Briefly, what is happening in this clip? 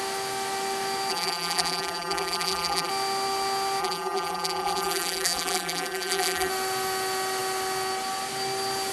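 CAPSpray HVLP turbine sprayer running with a steady high whine over a rush of air. Its pitch shifts slightly a few times.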